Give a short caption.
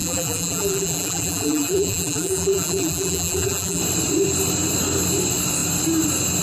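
Crickets trilling faintly and steadily at a high pitch, with faint low wavering sounds coming and going underneath.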